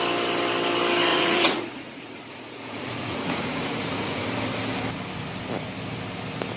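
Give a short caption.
Pressure washer with a foam cannon spraying soap onto a car.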